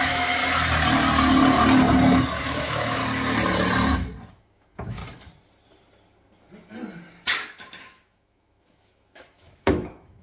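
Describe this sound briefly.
Makita cordless jigsaw cutting through a chipboard laminate worktop.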